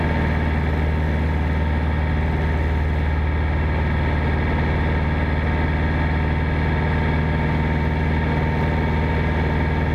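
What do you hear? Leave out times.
1946 Commonwealth Skyranger's piston engine and propeller running steadily in flight: a loud, even drone.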